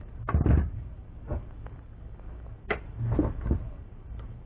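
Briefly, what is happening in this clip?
Irregular clicks, knocks and clatter of hand tools and scrap parts being handled during dismantling.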